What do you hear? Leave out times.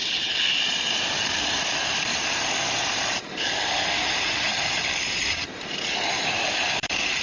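Bowl gouge cutting the inside of an ash bowl spinning on a wood lathe.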